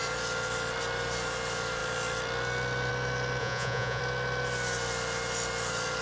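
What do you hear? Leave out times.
Parkside 140-watt bench disc sander running with a steady motor whine while an epoxy resin piece is pressed against its 180-grit disc.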